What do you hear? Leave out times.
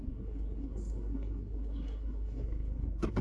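Steady low rumble of a car's engine and road noise heard inside the cabin while driving, with a few sharp clicks or knocks scattered through it.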